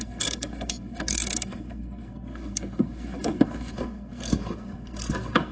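Hand ratchet clicking in short runs, then scattered clicks and knocks, as the nuts holding a new clutch master cylinder to the firewall are snugged up.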